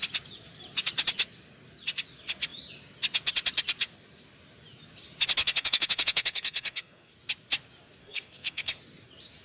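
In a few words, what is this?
sparrow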